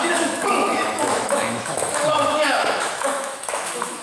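Table tennis balls being struck by bats and bouncing on the tables, with several rallies going at once: an irregular stream of sharp pocks. Voices talk in the background.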